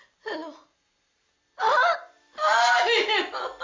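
A woman gasping, then breaking into loud anguished wailing and sobbing: a short cry about half a second in, a louder cry near two seconds, then continuous wailing with a wavering pitch.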